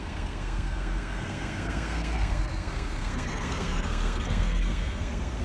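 Road traffic passing: a small box truck and a car drive through the intersection, their engine and tyre noise swelling to its loudest about three and a half to four and a half seconds in. Wind rumbles on the microphone throughout.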